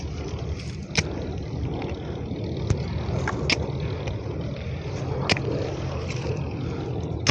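Outdoor wind rumble on the microphone, with a sharp knock every couple of seconds from a hoe chopping into dry, hard ground.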